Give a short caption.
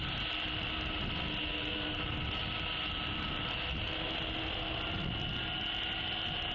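Airbus A330-300 jet engines running at taxi power close by: a steady high-pitched whine over a low rumble.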